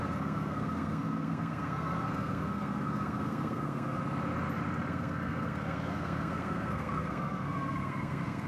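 Cruiser motorcycle engine running steadily under way, with road and wind noise. A thin, steady high whine runs alongside and glides down in pitch near the end.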